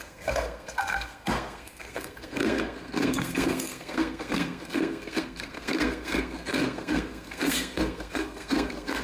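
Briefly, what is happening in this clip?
Crushed and hard ice being crunched between the teeth.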